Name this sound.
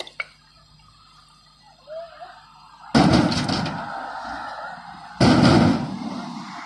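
rock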